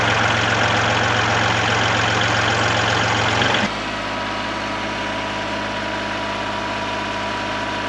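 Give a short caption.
Kubota L2501 compact tractor's diesel engine running steadily, heard in several short clips that cut abruptly from one to the next.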